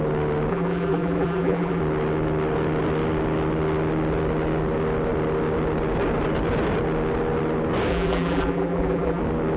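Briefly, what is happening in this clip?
Lambretta scooter's single-cylinder two-stroke engine running under way, with wind noise over the microphone.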